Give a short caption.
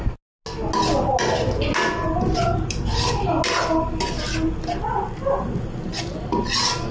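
Metal spoon stirring a thick sauce in a metal pan, scraping and knocking against the bottom and sides in irregular strokes.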